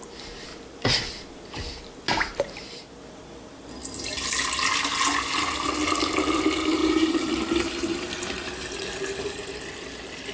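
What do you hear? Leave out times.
Herbal iced tea poured from a stainless steel bowl into a glass mason jar, the splashing rising slowly in pitch as the jar fills. It trails off, a clink follows.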